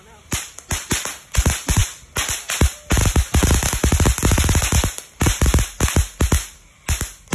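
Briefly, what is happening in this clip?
Phoenix Lucky Taal Volcano ground fountain firework spraying sparks, with a hiss under dense, irregular crackling pops from its exploding stars.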